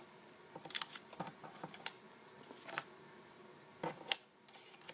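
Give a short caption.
Paper and card cutouts being lifted and laid down on a paper phone mock-up: scattered light clicks and short rustles of paper.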